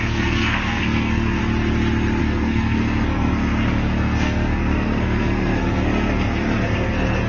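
Wood chipper running with a steady low hum, a log being fed through its rollers and cut into chips with a rough hiss that grows a little near the end.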